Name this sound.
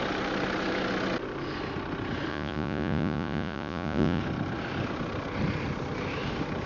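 car engine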